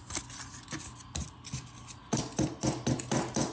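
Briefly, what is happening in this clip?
A trading card being handled into a plastic card sleeve and hard case: faint scattered clicks of plastic.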